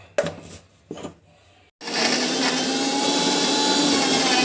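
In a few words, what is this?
mixer grinder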